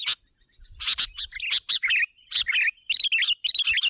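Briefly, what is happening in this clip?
Sooty-headed bulbul (kutilang) calling.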